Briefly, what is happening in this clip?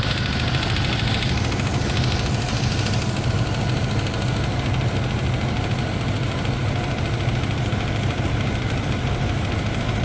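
Car engine idling steadily with the A/C running during a refrigerant recharge.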